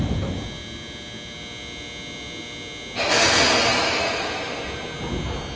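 Commuter train standing with its doors just closed: a thump at the start, then a steady electrical hum with high whining tones. About two and a half seconds in comes a sudden loud hiss of released compressed air, fading away over about two seconds.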